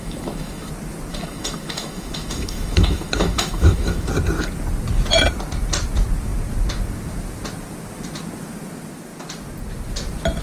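Knife and fork clinking and scraping on a dinner plate while cutting and eating steak, with scattered soft knocks. The sharpest clink, ringing briefly, comes about five seconds in.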